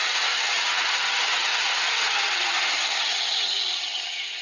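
Unbranded 4-inch angle grinder running with no disc fitted, a very loud high whine at full speed. About two seconds in it is switched off and winds down, its pitch falling and the sound fading away.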